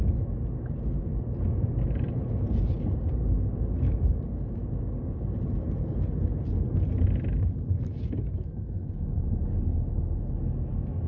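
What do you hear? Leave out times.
Car driving along a road heard from inside the cabin: a steady low rumble of engine and tyre noise.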